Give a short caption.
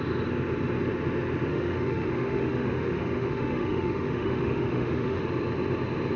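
A steady low mechanical hum, like an engine running, with a thin steady whine above it.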